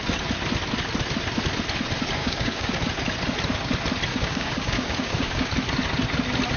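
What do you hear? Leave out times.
A 1958 Kubota Universe KND5 engine on a Kubota KF rotary tiller running steadily with an even, rapid beat of firing strokes.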